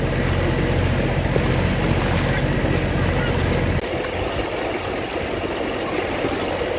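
Boat engine running steadily, with water rushing along the hull. A little over halfway through, the engine hum cuts off suddenly, leaving only water lapping and sloshing.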